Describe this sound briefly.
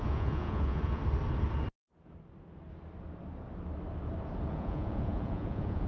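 Steady rumbling noise of a large aircraft maintenance hangar.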